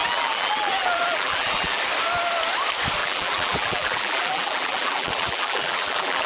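Fast, shallow river water rushing and splashing around and over a bamboo raft running small rapids, with a few dull knocks.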